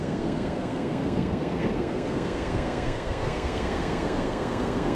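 Steady noise of ocean surf breaking on a beach, with wind buffeting the microphone.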